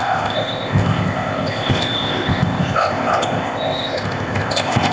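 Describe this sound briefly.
Volleyball tournament hall: a constant hubbub of many voices from players and spectators.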